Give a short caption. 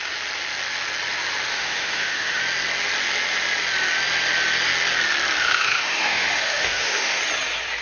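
Jigsaw running and cutting a small wooden blank, its motor whine wavering up and down in pitch as the blade works through the wood.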